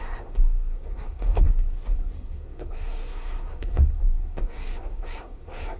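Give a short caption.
Stylus of a Huion pen tablet scratching and tapping on the tablet surface while letters are drawn by hand. It comes as short strokes with scattered sharp clicks and some low thumps.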